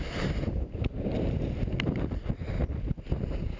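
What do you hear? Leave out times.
Wind buffeting and rushing over a helmet camera's microphone as a paraglider spins in a stalled wing.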